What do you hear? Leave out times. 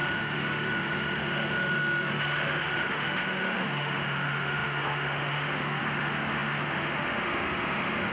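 Steady running of a heavy machine's diesel engine, such as an earth-moving loader, with a thin high whine over it.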